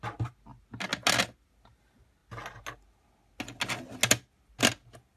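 Small pots of nail powder and flakes clicking and knocking against one another and against a clear plastic box as they are set down in it, in several short clusters of clatter.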